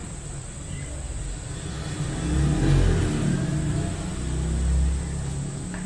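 A low rumble that swells about one and a half seconds in and eases off shortly before the end, over a faint steady high whine.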